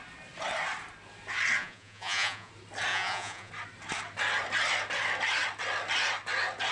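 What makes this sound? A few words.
milking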